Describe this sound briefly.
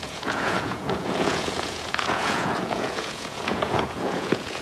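Hands squeezing and crumbling lumpy powdered gym chalk, a dry crunching and crackling that comes in irregular surges, one squeeze after another.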